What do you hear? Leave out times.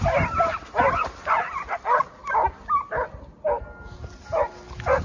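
Segugio Italiano hounds baying.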